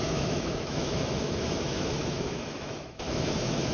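Hot-air balloon's propane burner firing in a loud, steady blast, shut off briefly about three seconds in and then opened again.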